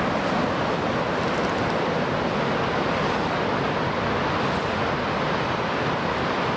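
Steady, loud rush of river water flowing over rocks.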